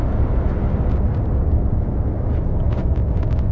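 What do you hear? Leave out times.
Steady low rumble of a loaded truck's engine and tyres on the highway, heard from inside the cab while driving.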